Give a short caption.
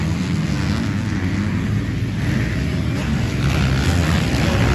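Several motocross bikes racing on a dirt track, their engines revving up and down as riders accelerate out of the turns and over the jumps.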